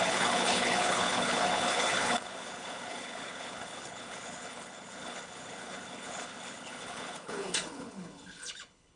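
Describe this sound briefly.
Drill press motor switched on, running steadily while a twist bit drills an aluminium plate.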